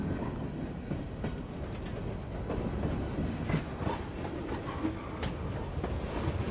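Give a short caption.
Freight cars of a Norfolk Southern manifest train rolling past close by: a steady rumble of steel wheels on rail, broken by many sharp clicks and clacks.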